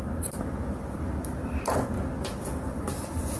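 Low steady room hum with one sharp click about one and a half seconds in and a fainter tick earlier, from hands handling the crochet work on the table.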